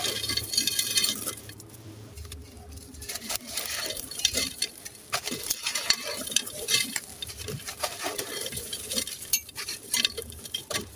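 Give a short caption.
Dry, gritty sand-cement block crushed and crumbled by hand over a clay pot: dense crunching and crackling with grains pattering down.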